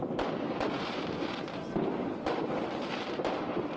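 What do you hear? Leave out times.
Fireworks and firecrackers going off without pause: a continuous din of many overlapping bangs.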